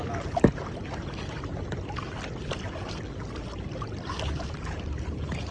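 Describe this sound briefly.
Water lapping and splashing against the hull of a small wooden outrigger canoe on choppy water, with a steady low rumble of wind on the microphone.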